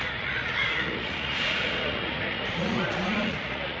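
Crowd noise: many people talking and shuffling in a packed hall. About three seconds in come two short calls, each rising and then falling in pitch.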